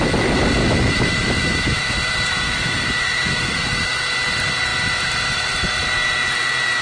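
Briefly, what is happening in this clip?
A fireboat's engine running steadily under way, with a constant high whine over the engine drone. A low rushing noise swells and fades a few times.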